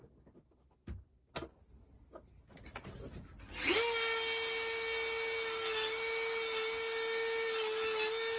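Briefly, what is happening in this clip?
Dremel rotary tool grinding cast aluminium.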